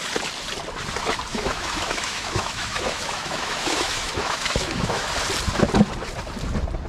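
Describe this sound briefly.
Horse's hooves walking through mud and muddy water.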